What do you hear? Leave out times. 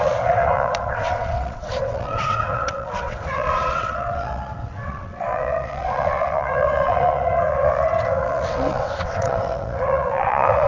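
Pack of beagles baying in an overlapping chorus as they run a rabbit.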